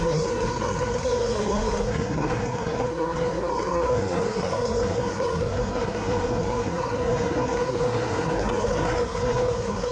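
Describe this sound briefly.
ImmersionRC Vortex 250 Pro FPV quadcopter's brushless motors and propellers whining steadily in flight, heard from its onboard camera, with a rush of air.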